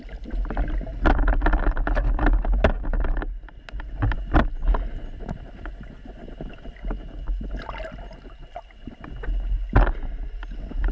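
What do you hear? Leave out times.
Muffled water rushing and low rumble picked up by an underwater action camera as a spearfisher swims, swelling and fading, with scattered sharp knocks and clicks.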